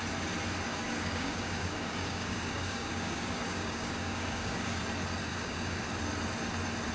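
Cabin noise of a 2010 MAN Lion's Classic CNG city bus under way: a steady low drone from its noisy rear differential over the running of the engine and road noise.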